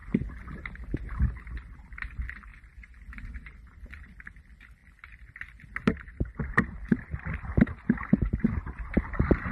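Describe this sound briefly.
Muffled underwater sound heard through a submerged camera: water moving and rushing, with scattered sharp clicks and knocks.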